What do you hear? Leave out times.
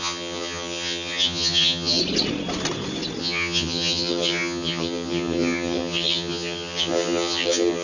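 Flock of domestic pigeons at feed.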